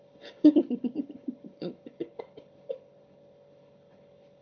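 A woman giggling: a quick run of short laughs that tails off about three seconds in, over a faint steady hum.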